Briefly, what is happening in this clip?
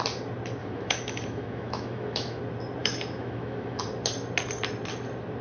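A dozen or so light clinks and taps, several with a brief high ring, like small hard objects knocking against metal or glass, over a steady low hum.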